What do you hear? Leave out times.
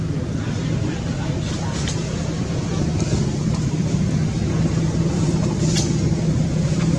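A steady low background rumble, much like distant traffic, with a few faint clicks scattered through it.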